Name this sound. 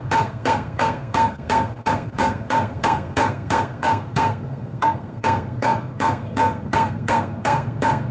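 hammer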